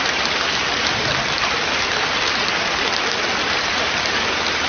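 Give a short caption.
Steady, even rain: a dense hiss with many fine drop ticks scattered through it, unchanging throughout.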